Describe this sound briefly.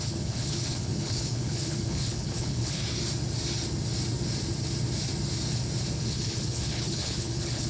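Airbrush spraying paint onto a T-shirt.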